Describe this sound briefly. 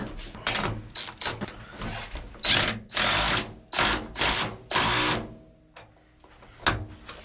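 Cordless impact driver running in short bursts of rapid hammering as it cinches down the bolts of camper shell clamps, with clacks and knocks as the clamps are set on the bed rail.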